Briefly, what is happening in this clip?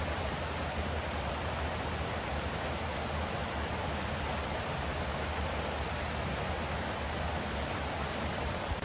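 Loud creek water rushing steadily over a small waterfall.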